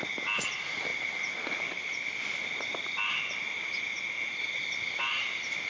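Night chorus of frogs: three short pulsed croaks roughly two seconds apart over a steady high-pitched drone, with a sharp click about half a second in.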